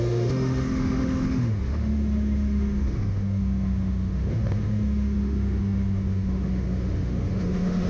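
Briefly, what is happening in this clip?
Yamaha MT-09's three-cylinder engine through a Scorpion full exhaust system, running at steady cruising revs.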